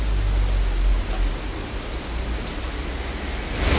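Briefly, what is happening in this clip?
A few light clicks of a computer mouse button, some in quick pairs, over a low rumble.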